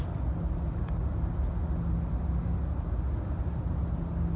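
Steady high-pitched chorus of crickets at night, over a steady low hum.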